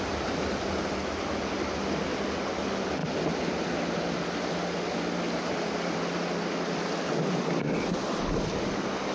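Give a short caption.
Fast river current rushing and splashing over rocks, a steady rush of water.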